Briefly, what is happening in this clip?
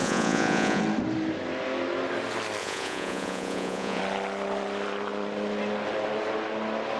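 Porsche 993 GT2 EVO's twin-turbo flat-six racing engine. It is first heard passing trackside, its pitch falling as it goes by.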